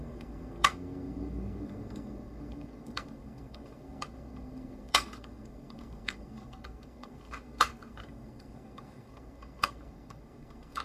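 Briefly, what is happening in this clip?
Scattered sharp clicks and taps of hand tools against the small plastic and metal parts of a cordless stick vacuum's motor unit as it is taken apart, irregular, with a few louder knocks among them.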